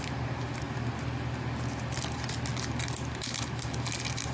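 Foil Pokémon Trick or Trade booster pack wrapper crinkling and crackling as it is handled and torn open, with scattered sharp crackles that thicken about halfway through and one loudest snap a little before the end. A low steady hum runs underneath.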